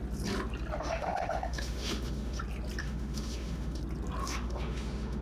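Water running from a kitchen tap into a sink during washing-up, with a few sharp clinks of glass and dishes.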